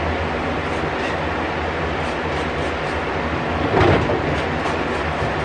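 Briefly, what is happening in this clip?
Refrigerator shelves and bins knocking as they are handled during cleaning.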